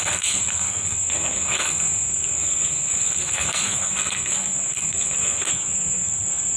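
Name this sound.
chopping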